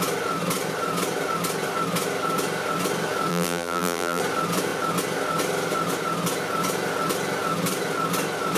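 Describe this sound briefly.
Briggs & Stratton 18.5 hp Intek engine on a riding mower idling and surging.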